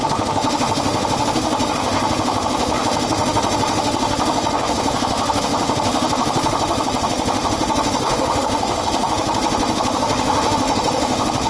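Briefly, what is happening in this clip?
Air compressor running steadily, supplying a paint spray gun that hisses as it sprays.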